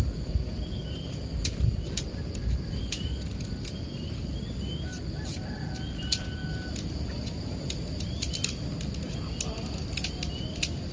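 Sharp clicks and clinks of a sectioned tent pole being handled and folded, coming thicker near the end. Under them is a steady low rumble of wind on the microphone, with a high insect drone and small bird chirps repeating in the background.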